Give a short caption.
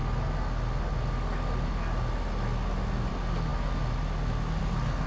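An engine running steadily at constant speed.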